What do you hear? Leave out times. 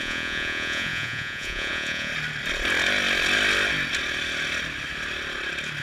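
Motocross dirt bike engine revving up and down again and again with the throttle as it is ridden hard around the track, heard from a helmet-mounted camera, with clattering and scraping from the bike over the rough ground.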